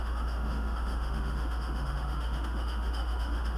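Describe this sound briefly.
Black felt-tip marker scratching rapidly on sketchbook paper while colouring in a solid area, pausing briefly a few times, over a steady low electrical hum.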